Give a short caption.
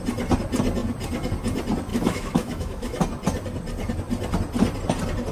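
Narrow-gauge steam locomotive running along the line: a steady low rumble with irregular clicks and knocks from the wheels on the track.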